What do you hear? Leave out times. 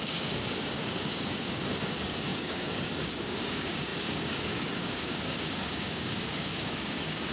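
Colas Rail Class 66 diesel freight locomotive approaching and passing.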